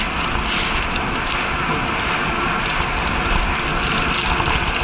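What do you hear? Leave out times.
Mountain bike ridden fast over a dirt forest trail.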